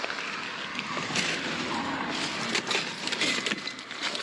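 Rusted bicycle clanking and scraping against a steel bridge guardrail as it is hauled over by hand, with several sharp metal knocks in the second half.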